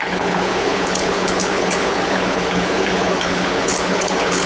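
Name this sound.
ratchet wrench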